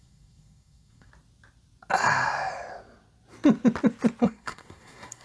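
A man lets out a loud breathy burst about one and a half seconds in, then laughs in a quick run of short pulses.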